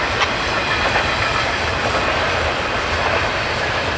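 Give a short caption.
Norfolk Southern freight train's cars rolling past.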